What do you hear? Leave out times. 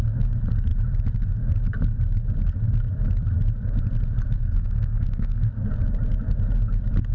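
Steady loud rumble of tyres rolling fast over a rough dirt trail, with constant small rattles and knocks from the bumps.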